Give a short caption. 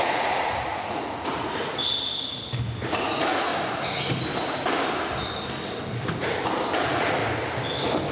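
Squash rally: the ball cracking off the rackets and the court walls again and again, with shoes squeaking on the wooden floor, all ringing in the enclosed court.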